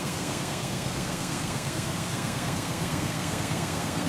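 Steady hum of a standing train's diesel engines under a broad hiss, growing a little louder near the end.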